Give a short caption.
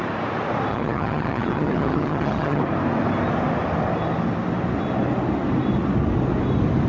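Jet engines of a JetBlue airliner spooling up and pulling it down the runway on its takeoff roll.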